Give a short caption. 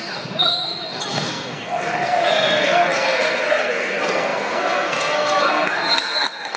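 Volleyball game in a large gym that echoes: players and spectators talk and shout throughout. Sharp thuds of the ball being hit are scattered through it, along with short high squeaks of sneakers on the hardwood floor.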